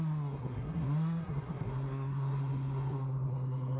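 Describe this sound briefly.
Snowmobile engine running under throttle, its pitch rising and dropping again and again as the rider speeds up and eases off, with several sharp dips.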